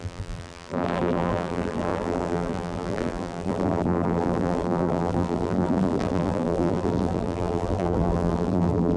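A deep rolling rumble that starts suddenly about half a second in and goes on, swelling and fading several times. It is heard during a cold rain, and the uploader takes it for welded railroad rails contracting as they cool after a hot day; it also fits thunder.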